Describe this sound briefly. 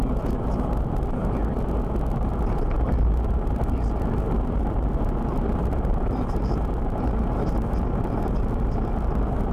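Steady road and engine noise heard inside a car's cabin while it drives along a motorway at speed, a low, even rumble with no sudden sounds.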